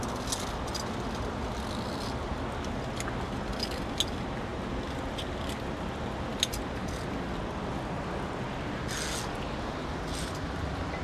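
Steady rushing of a mountain waterfall, with a handful of sharp metallic clinks from via ferrata carabiners on the steel safety cable and rungs.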